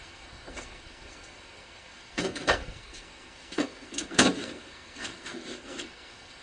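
A few separate knocks and clicks, one at a time, the loudest about four and a half seconds in.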